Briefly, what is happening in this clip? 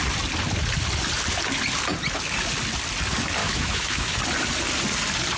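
Steady splashing and trickling water, with a few sharp knocks.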